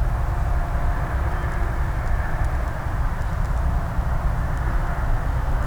Moorlinse, Berlin Buch - near the pond, ambience
03:19 Moorlinse, Berlin Buch